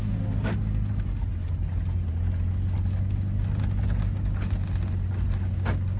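Vehicle engine running steadily with a low hum, heard from inside the cab over a noisy wash that includes rain on the vehicle. Two sharp clicks stand out, about half a second in and near the end.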